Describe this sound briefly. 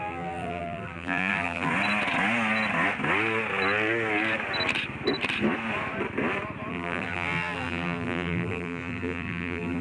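Dirt bike engine revving up and down, its pitch rising and falling, as the bike works down a steep rutted dirt chute. Voices can be heard alongside it.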